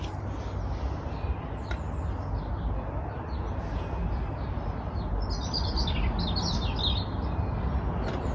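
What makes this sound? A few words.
bird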